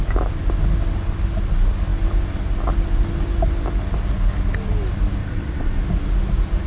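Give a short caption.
Steady low underwater rumble picked up by a submerged camera.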